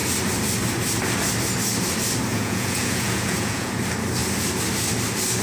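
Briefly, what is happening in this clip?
Cloth duster wiping chalk off a chalkboard in repeated rubbing strokes.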